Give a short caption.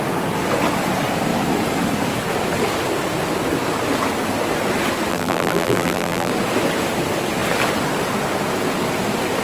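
Rushing mountain stream.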